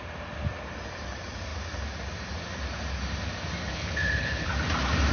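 Freight train hauled by an EH500 electric locomotive approaching, its rumble growing steadily louder as it draws near.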